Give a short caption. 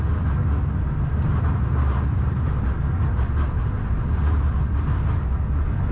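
A KTM-19 (71-619KT) tram running along the track, heard from inside the car: a steady low rumble with occasional short clicks and knocks.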